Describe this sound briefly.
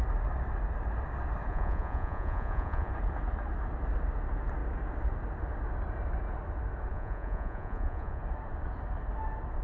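Freight train cars rolling steadily past on the rails: a continuous, loud noise of steel wheels on track with a deep low rumble.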